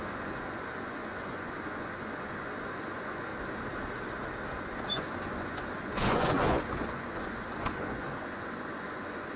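Steady road and engine noise recorded by a car's dash camera, with a loud, sudden collision impact lasting under a second about five and a half seconds in.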